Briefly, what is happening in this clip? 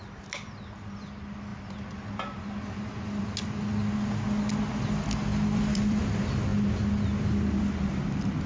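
Kitchen knife chopping turmeric root on a wooden cutting board.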